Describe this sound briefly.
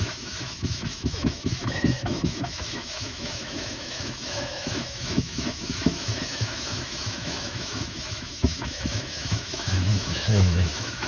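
A cloth pad rubbed quickly back and forth over a smooth wooden box lid by hand, working a finish into the wood in fast scratchy strokes.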